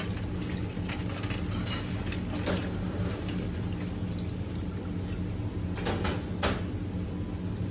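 Cooked lobster tails being handled in a steel pan of ice water, giving scattered clicks and cracks of ice and shell as the meat is pulled from the shell, over a steady kitchen hum. The sharpest cracks come about two-thirds of the way in.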